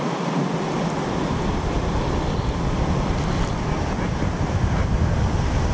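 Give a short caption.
Wind buffeting the camera's built-in microphone.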